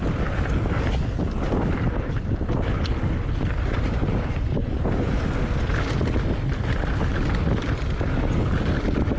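Wind buffeting the microphone of a camera on a mountain bike riding fast downhill, over a steady rumble of knobby tyres rolling on a dirt-and-gravel trail, with frequent short knocks and rattles from the bike over bumps.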